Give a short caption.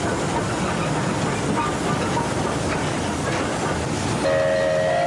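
Steam locomotive running with a steady noise.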